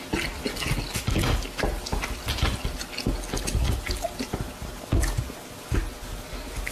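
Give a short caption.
Close-miked chewing and biting of tteokbokki rice cakes and fried snacks, with scattered clicks of a wooden spoon and chopsticks.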